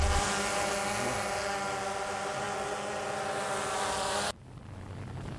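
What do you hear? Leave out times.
Camera drone's propellers buzzing steadily as it hovers, a hum of several even tones.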